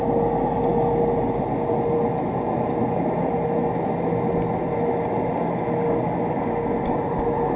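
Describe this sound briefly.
Steady, muffled underwater noise heard through a sealed action-camera housing.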